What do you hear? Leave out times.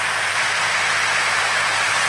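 A John Deere four-wheel-drive tractor's diesel engine running steadily under load as it pulls a field cultivator through worked ground, a low even drone under a broad rushing noise.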